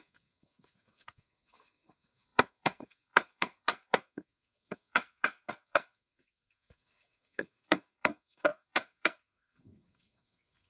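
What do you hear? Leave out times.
A hand tool striking wood over and over.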